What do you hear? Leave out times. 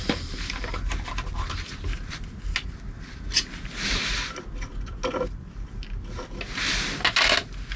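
Metal tools and scooter parts clinking, knocking and scraping during hands-on work.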